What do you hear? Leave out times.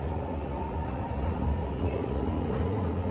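JR Shikoku 8000-series train's Toyo Denki hybrid SiC VVVF inverter and traction motors, heard from inside the car as it pulls out of a station: a whine of several steady tones over a low running rumble.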